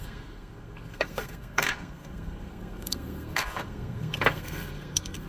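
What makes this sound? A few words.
hand tools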